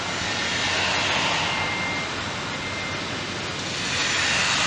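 A steady rushing noise that swells a little and eases off, with a faint thin whistle now and then.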